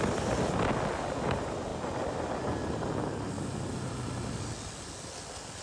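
Wind rushing over the microphone of a motorcycle riding at speed, over the low hum of its engine; the rush eases about five seconds in.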